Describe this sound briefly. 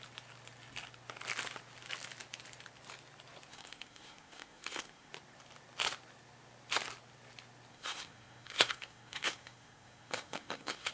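Cellophane crinkling: irregular sharp crackles.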